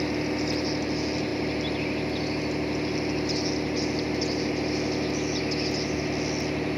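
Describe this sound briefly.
Many short, high chirps and twitters from a flock of small birds circling overhead, over a steady low mechanical hum.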